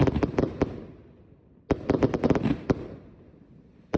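King Bunny 225-shot firework cake firing in volleys: three clusters of sharp bangs about two seconds apart, each a rapid run of cracks from shots launching and bursting overhead.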